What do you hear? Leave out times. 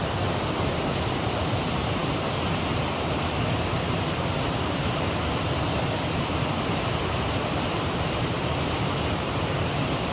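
Rushing creek water: a steady, unbroken rush with no rise or fall.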